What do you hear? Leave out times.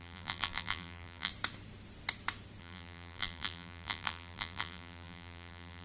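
Small push-buttons on the side of a GK-mini++ Geiger counter being pressed to step through its menus.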